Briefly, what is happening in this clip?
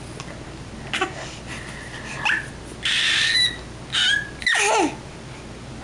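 Baby laughing and squealing in short separate bursts.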